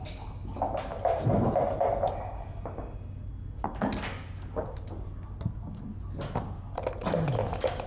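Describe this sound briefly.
Backgammon play: scattered sharp clicks and clatters of checkers, dice and the game clock.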